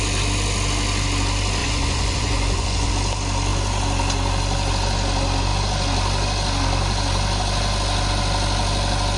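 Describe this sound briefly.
Diesel engines of farm tractors and a JCB 3DX backhoe loader idling steadily.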